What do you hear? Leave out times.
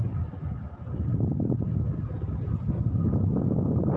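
Wind rushing over the microphone with road noise from a moving motorcycle.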